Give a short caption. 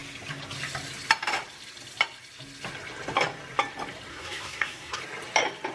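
Tap water running and splashing into a stainless steel sink while dishes, a bowl and cutlery are washed and knocked against the steel and a wire dish rack, with many sharp clatters.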